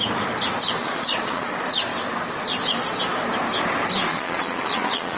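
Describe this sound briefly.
Small birds chirping steadily.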